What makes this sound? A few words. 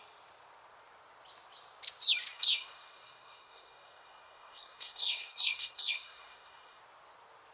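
songbird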